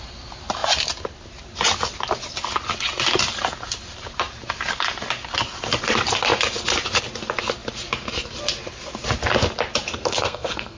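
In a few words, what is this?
drawing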